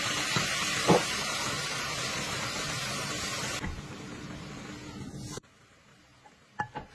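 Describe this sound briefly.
Whole octopuses sizzling loudly in hot oil in a wok as they are stirred with a wooden spatula.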